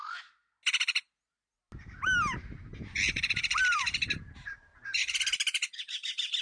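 Swainson's spurfowl giving short harsh grating calls, then a louder rattling burst. After a brief gap, a great spotted cuckoo's loud harsh rattling chatter with two rising-and-falling whistled notes, over a low rumble.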